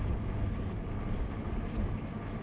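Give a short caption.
Steady road and wind noise from a camera mounted on a bicycle riding along a paved road: a constant rumble with hiss, and a few faint ticks.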